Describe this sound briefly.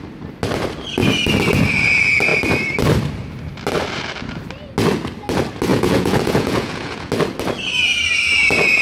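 Aerial fireworks display: a rapid string of shell bursts and sharp reports.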